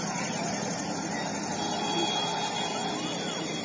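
Steady outdoor hiss across open fields, with faint short bird chirps now and then.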